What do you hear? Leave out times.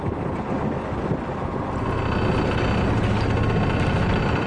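A motor running steadily, a low hum under a wash of rushing noise.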